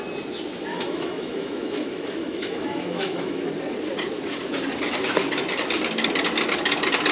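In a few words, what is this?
bell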